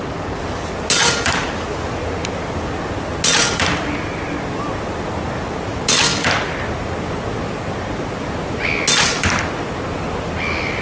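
Huben K1 6.35 mm PCP semi-automatic air rifle firing four shots about two and a half seconds apart. Each shot is a sharp crack followed within a fraction of a second by one or two smaller clicks.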